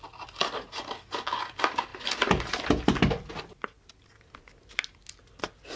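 Plastic fruit cups and their packaging being handled and pulled apart: crinkling, crackling and tearing, with a few dull bumps near the middle.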